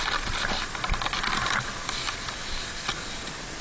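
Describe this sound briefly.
Snowboard binding strap ratchets clicking in short runs as gloved hands tighten the straps, with a few louder knocks.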